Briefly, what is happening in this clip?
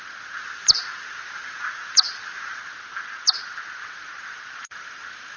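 Red bat (Myotis rufoniger) calls.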